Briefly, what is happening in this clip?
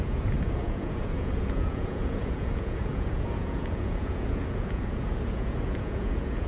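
City street ambience.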